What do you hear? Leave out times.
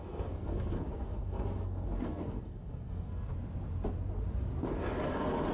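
Boss DXT V-plow blade scraping snow across pavement, pushed by a Chevy 3500HD pickup whose engine runs underneath as a steady low rumble. The rough scraping swells in long stretches and eases between them as the truck pushes and backs off.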